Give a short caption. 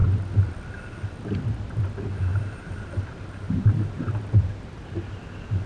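Sea water slapping and lapping against the hull of a drifting jet ski, in irregular low thuds, with a faint steady high whine underneath.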